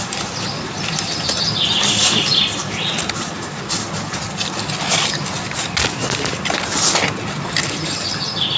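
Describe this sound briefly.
Hands scraping and patting garden soil and setting a piece of bark close to the microphone, small crackles and rustles.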